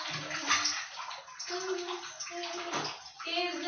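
Kitchen tap running into the sink while dishes are washed by hand, with a steady rush of water.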